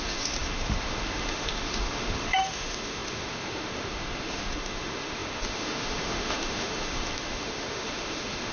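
Oil sizzling and crackling steadily in an iron frying pan over charcoal as garlic and sliced vegetables fry, with a single sharp metallic clink of utensil on pan about two and a half seconds in.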